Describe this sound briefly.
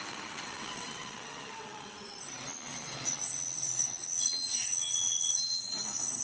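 Garbage truck's diesel engine running.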